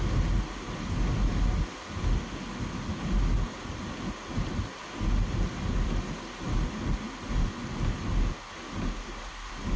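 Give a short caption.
Heavy rain beating on a car's windshield and body, heard from inside the cabin, over a steady low hum.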